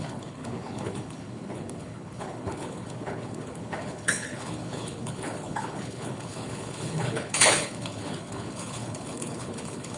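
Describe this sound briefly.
Covered pan of chicken and potatoes simmering over a gas flame: a steady bubbling hiss.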